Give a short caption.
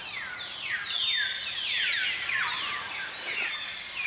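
A dense chorus of many birds chirping, overlapping quick downward-sweeping calls repeated without a break.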